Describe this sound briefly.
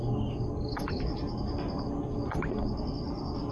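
Insects chirping in a steady pulsed pattern over a low background hum.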